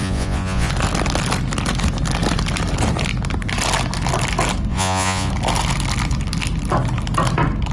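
Thin clear plastic bag crinkling and rustling as it is handled, pulled open and crumpled by hand, with a continuous run of irregular crackles.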